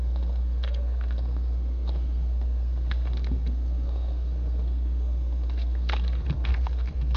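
Computer keyboard keystrokes: a few scattered taps, then a quick cluster of keystrokes near the end, over a steady low hum.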